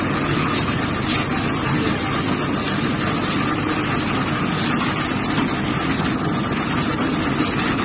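Concrete mixer engine running steadily while its loading hopper is filled with cement, with a few brief knocks.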